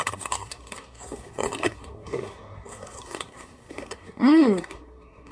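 Crunchy bites and chewing of a tanghulu apple, its hardened sugar-syrup shell cracking in several sharp crunches in the first two seconds, then quieter chewing. About four and a half seconds in comes a short voiced 'mm', rising then falling in pitch.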